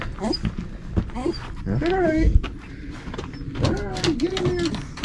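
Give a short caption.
Beagles whining and yelping in short rising-and-falling calls while they are handled and loaded into a plastic dog crate, with knocks and rattles from the crate and truck bed.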